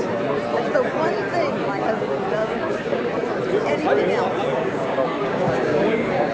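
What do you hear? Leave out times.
Audience chatter: many people talking at once in small conversations, a steady hubbub of overlapping voices with no single speaker standing out.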